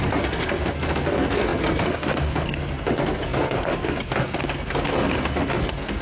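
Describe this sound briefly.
Heavy rain drumming on a car's roof and windshield, heard from inside the car: a dense patter of drops over a steady hiss.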